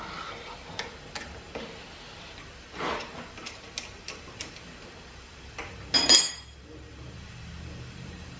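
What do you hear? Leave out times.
Metal parts clinking and knocking against the cast-iron cylinder casting of a small vertical steam engine as it is fitted up by hand.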